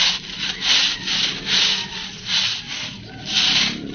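A broom brushing dry, dead creeping fig leaves off a wall in quick, even swishing strokes, about two a second.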